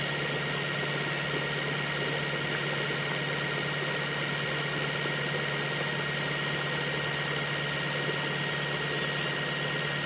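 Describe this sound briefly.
Tractor engine running steadily to drive a tubewell turbine pump, with water gushing from the discharge pipe into a pool. The engine hum and the rush of water stay constant throughout.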